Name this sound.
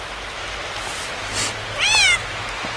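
kitten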